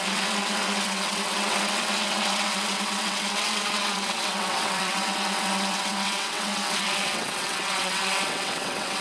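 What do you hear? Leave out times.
Multirotor drone's propellers whirring steadily, their whine wavering in pitch as the drone manoeuvres.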